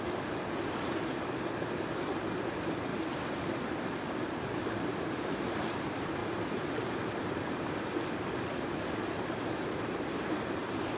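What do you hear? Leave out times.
River water rushing over rocks in shallow rapids: a steady wash of flowing water.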